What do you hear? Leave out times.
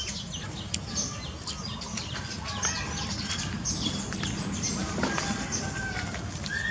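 Light high chirping and clicking.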